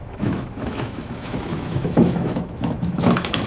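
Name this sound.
cutlery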